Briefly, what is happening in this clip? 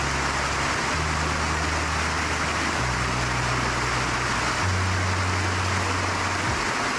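Underwater sound in a rocky mountain stream: muffled gurgling and churning with scattered sharp clicks.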